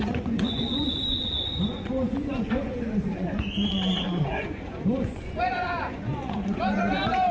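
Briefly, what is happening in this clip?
Men's voices calling out and talking on and off during an outdoor pickup basketball game, with scattered sharp thuds from the ball bouncing on the asphalt court.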